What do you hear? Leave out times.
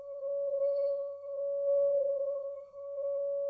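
Singing bowl sung by circling its rim with a wooden striker.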